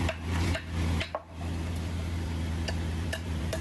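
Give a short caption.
A steady low engine hum.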